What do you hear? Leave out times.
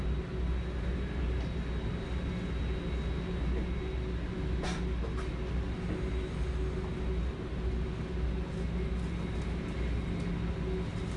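NS DDZ double-deck electric multiple unit running along the line, heard from the driver's cab: a steady low rumble of wheels on rail with a faint high whine.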